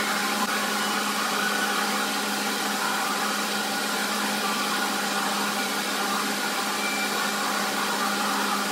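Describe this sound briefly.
Steady low hum with a hiss, a constant machine-like drone that does not change.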